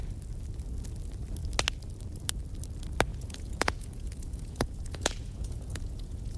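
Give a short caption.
Steady low rumble with irregular crackling clicks, a handful of them sharper and louder than the rest.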